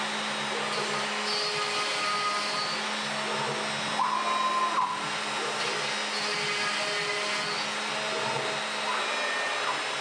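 BZT PFE 1500-PX CNC router milling into a wooden worktop: the router spindle and its dust-extraction vacuum run steadily and loudly, while the stepper motors whine and change pitch as the axes move. A brief louder whine comes about four and a half seconds in.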